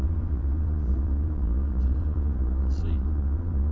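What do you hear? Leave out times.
Steady low engine and tyre rumble inside a moving vehicle's cabin while driving at city speed, with occasional faint clicks.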